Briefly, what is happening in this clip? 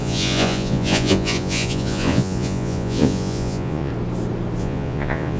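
Cardboard boxes being handled.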